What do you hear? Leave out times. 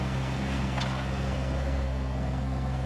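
Small diesel engine of a 6,000 lb mini excavator running at a steady high speed while the machine digs, with a few short swells of hiss from the hydraulics working under load.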